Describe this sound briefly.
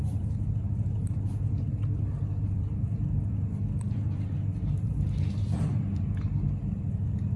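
British Shorthair mother cat purring steadily while nursing her newborn kittens, a low, even rumble.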